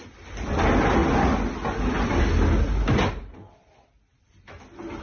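The pull-out lower frame of an IKEA Hemnes daybed being pushed closed, sliding across the floor for a couple of seconds and ending in a sharp wooden knock about two and a half seconds in. A second sliding sound starts near the end.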